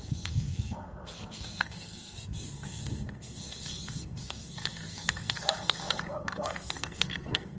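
Aerosol spray-paint can spraying: a steady high hiss in several long bursts with short breaks between them, and a few light clicks in the second half.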